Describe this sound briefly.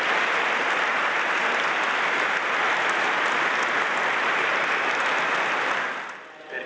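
Congregation applauding.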